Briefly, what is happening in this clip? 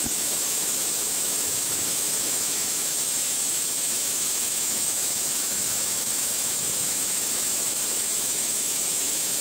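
Loud, steady rush of a waterfall pouring onto rock right beside the microphone, its spray falling heavily like rain.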